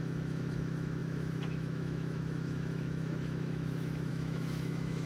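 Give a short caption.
A pair of Lipizzaner carriage horses being driven through a course.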